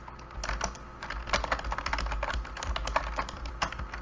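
Typing on a computer keyboard: an uneven run of quick keystrokes.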